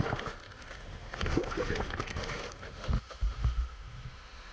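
Shallow seawater thick with floating sargassum seaweed sloshing and splashing, in irregular splashes that are loudest in the first half and ease off toward the end.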